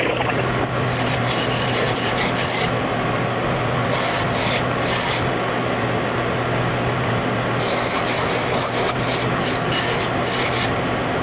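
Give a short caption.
Continuous rasping and rubbing of a tool working the wood of a walnut hammer handle as it is shaped, over a steady low hum.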